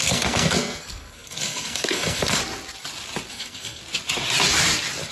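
Packaging being pulled off a newly delivered wheel: cardboard and wrapping rustling, with irregular knocks and thumps as the box and wheel are handled; the sharpest knock is about two seconds in.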